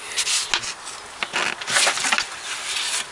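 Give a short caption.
Plastic air filter housing lid being worked back into place on a car engine: scattered sharp clicks and knocks of plastic on plastic, with rubbing and scraping from gloved hands.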